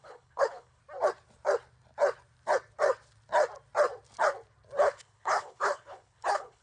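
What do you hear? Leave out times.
A young (11-month-old) protection dog barking repeatedly at a decoy who is acting suspiciously.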